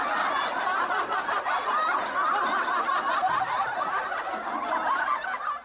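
Laughter, many voices overlapping, cutting off abruptly about five and a half seconds in.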